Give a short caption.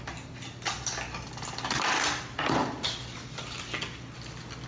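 A plastic blister pack being pried open and handled: scattered sharp plastic clicks and crinkles.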